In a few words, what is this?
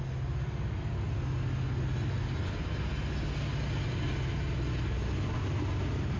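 rumble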